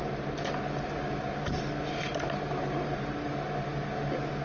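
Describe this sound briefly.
A fingerboard clacking on a tabletop.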